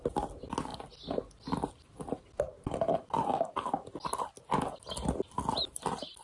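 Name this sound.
chalk eating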